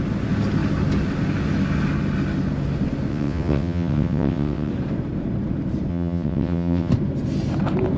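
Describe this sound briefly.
A vehicle driving on a gravel road, heard from inside the cab.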